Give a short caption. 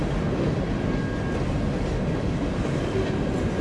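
Herzog ballast hopper cars rolling past on steel wheels: a steady rumble with clickety-clack over the rail joints.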